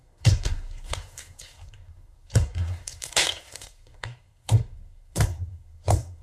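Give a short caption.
Thick slime being squeezed, pressed and folded by hand, giving irregular clusters of sharp pops and crackles.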